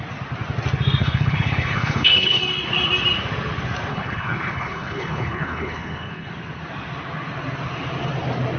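Road traffic: a motor vehicle engine, most likely a motorcycle, runs close by and swells about half a second in, and a vehicle horn toots briefly about two seconds in, over a steady traffic rumble.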